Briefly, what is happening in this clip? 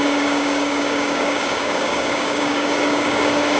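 Steady rushing hiss of air and machinery aboard a ship under way.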